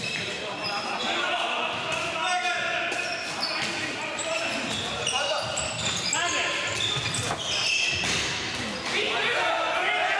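Indoor handball play: a handball bouncing on the court floor, shoes squeaking as players cut and sprint, and players calling out, all echoing in a large sports hall.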